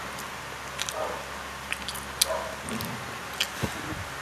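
A child chewing a sandwich close to the microphone, with wet mouth clicks and smacks scattered through; the sharpest click comes about two seconds in.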